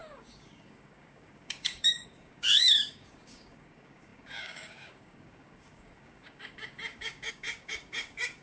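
Pet parakeet calling: a short call, then sharp squawks and one loud harsh screech about two and a half seconds in. Near the end comes a quick, even run of about fourteen short 'ha' notes, about five a second: the parrot's mimicked laugh.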